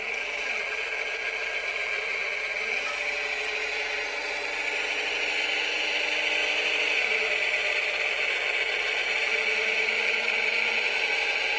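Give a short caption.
Radio-controlled scale model Caterpillar 966 wheel loader driving and working its bucket: a steady high electric whine from its motors and gearing.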